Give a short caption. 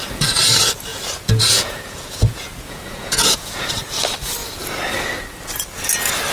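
Shovel blade scraping and chopping into packed earth in a run of uneven strokes.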